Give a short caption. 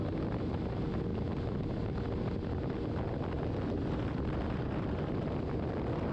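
Motorcycle at high speed on the road: heavy wind rush on the rider's microphone over a steady engine note.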